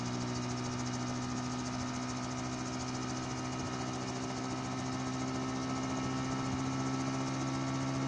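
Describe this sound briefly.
Engine of a homemade coaxial helicopter running steadily, its pitch and loudness rising slowly as the rotors spin up.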